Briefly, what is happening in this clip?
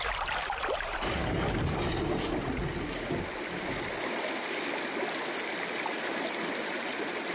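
Running river water, a steady rushing over a shallow stretch.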